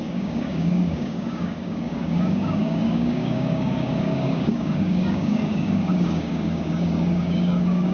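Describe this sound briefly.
Inside a moving city bus: the engine and drivetrain drone, the pitch rising and falling several times as the bus speeds up and slows, with passengers' voices faintly behind it.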